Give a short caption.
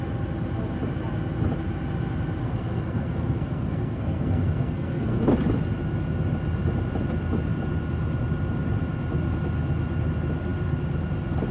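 Cabin sound of a NABI 40-foot transit bus underway.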